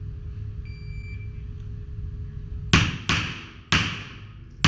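A shot-timer start beep, then about a second and a half later a pistol fires four shots in quick succession, each ringing off the walls of an indoor range, over a steady low rumble.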